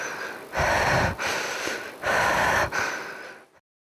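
A person breathing heavily: two loud, rasping breaths about a second and a half apart, each trailing off, before the sound cuts off abruptly near the end.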